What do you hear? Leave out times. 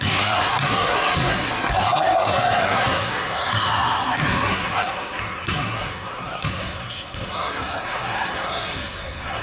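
Basketballs bouncing on a hardwood gym floor, a run of repeated thuds, with people talking in the background.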